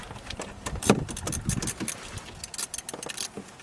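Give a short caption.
Ratchet on a long socket extension clicking in irregular bursts while loosening the air-intake hose clamp, with clinks and rubbing of metal tools against plastic ducting.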